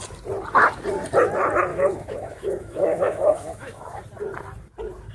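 Dogs barking and yipping as they chase and play, a string of quick calls that rise and fall in pitch, strongest from about half a second in and tailing off near the end.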